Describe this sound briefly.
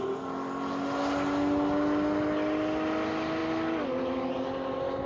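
BMW 130i's 3.0-litre straight-six accelerating hard away down a straight. Its note climbs slowly through each gear.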